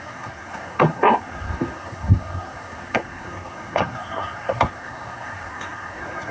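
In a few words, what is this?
door trim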